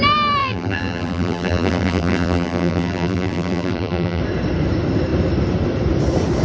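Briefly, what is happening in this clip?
Metra commuter train of stainless bilevel coaches rolling past along the platform, a loud continuous rumble.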